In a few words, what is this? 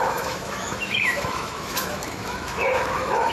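birds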